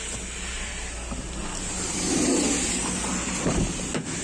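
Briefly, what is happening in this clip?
A VW Passat CC 2.0 TDI CBAB four-cylinder diesel idling.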